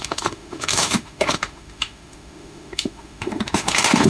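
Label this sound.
card pack wrapper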